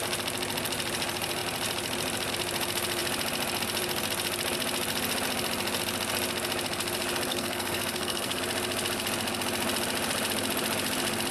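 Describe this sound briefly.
A 1957 Necchi Supernova Automatica electric sewing machine running steadily, sewing a cam-driven Greek-key embroidery stitch.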